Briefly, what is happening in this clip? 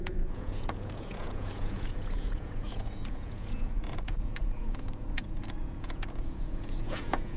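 Boat motor running steadily with a low rumble.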